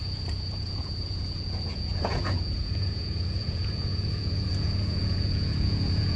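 Steady, unbroken high-pitched insect drone, with a low hum beneath it and a couple of faint ticks about two seconds in.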